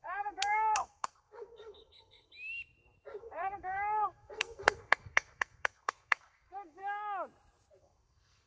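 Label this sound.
dog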